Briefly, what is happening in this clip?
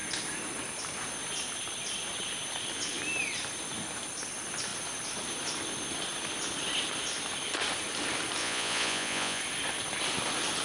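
Forest ambience: a steady high-pitched insect drone runs throughout, with a few short bird calls and occasional faint clicks and snaps.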